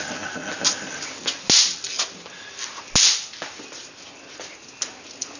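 Throw-down snap poppers (bang snaps) going off on concrete: two sharp cracks about a second and a half apart, with a few fainter clicks between them.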